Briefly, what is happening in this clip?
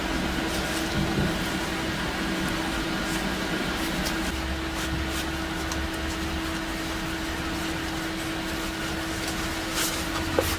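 Steady machine hum with a constant tone throughout, under light clicks and rubbing as a leather liner is worked into a steel helmet shell; one sharper click stands out late on.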